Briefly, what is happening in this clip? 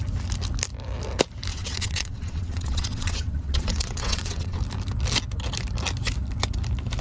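Plastic food packaging crinkling and crackling as the wrap and clear plastic lid are handled and peeled off a takeaway noodle bowl.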